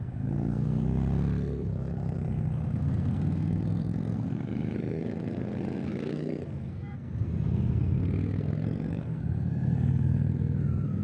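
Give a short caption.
A procession of motorcycles rumbles past.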